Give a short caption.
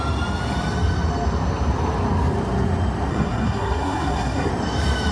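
A Siemens S700 light-rail trolley train arriving and passing close by, with a steady rumble of steel wheels on rail. A thin, high wheel squeal comes and goes as it approaches.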